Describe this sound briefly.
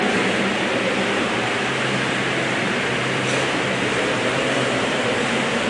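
Steady room tone: a constant hiss with a low, even hum from ventilation running in the room.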